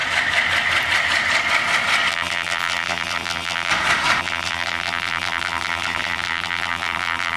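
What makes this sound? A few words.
diesel locomotive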